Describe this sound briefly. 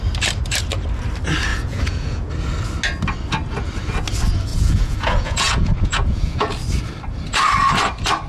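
A ratchet and socket tightening the exhaust flange bolts, with metal clicking and rasping throughout.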